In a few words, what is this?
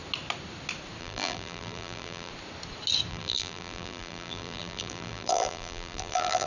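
frying pan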